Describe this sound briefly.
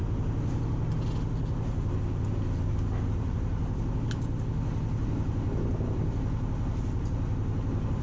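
A boat's engine running steadily with a constant low drone, with a few faint ticks and knocks.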